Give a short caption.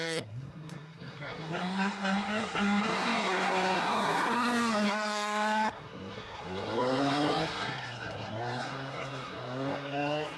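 Rally car engines at high revs passing at speed, one of them a classic Lada saloon, in three short cuts.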